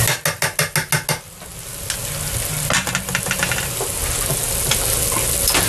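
Metal kitchen tongs clicking against a glass baking dish: a quick run of about seven clicks, then a louder one and a few lighter ones. Hot bacon fat sizzles faintly underneath.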